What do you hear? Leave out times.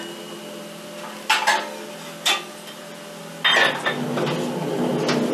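Skid-steer loader clearing snow.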